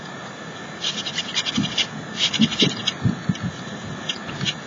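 Soft pastel being rubbed and smeared through a plastic stencil onto a rough plaster canvas: a run of quick, scratchy rubbing strokes about a second in, thinning out later, with a few soft knocks of the hands on the stencil.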